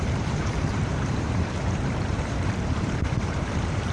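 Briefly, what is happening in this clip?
Steady sound of a small river's shallow water running over stones.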